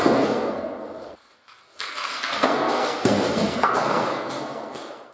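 Skateboard deck knocking and clattering on a concrete floor, echoing off bare walls. There are two runs of knocks with a short break about one and a half seconds in.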